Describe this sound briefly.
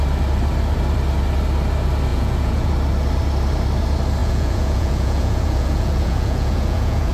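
Helicopter in flight.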